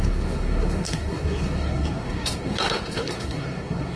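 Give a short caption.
Close-up eating sounds of spicy instant noodles: slurps and chewing in scattered short bursts.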